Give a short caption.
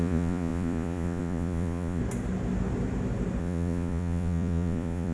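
Powder coating booth running: a steady fan-like whir with a low hum, from the booth's extraction fan and the spray gun's air.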